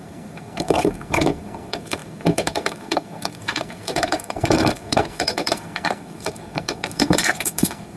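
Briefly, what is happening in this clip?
Yamaha YZ450F crankcase halves being fitted together by hand.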